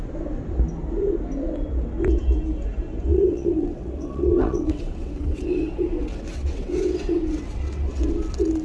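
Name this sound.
pigeon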